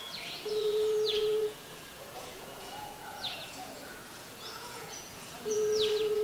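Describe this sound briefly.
Mobile phone's ringback tone on an outgoing call that has not yet been answered.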